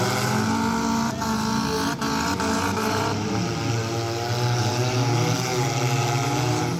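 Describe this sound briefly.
Several demolition-derby cars' engines revving and easing off as they race around the track, their pitches rising and falling over one another.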